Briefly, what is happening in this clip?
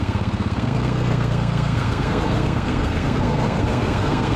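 Enduro dirt bike engine running and revving on the trail, its pitch rising and falling as the throttle is worked.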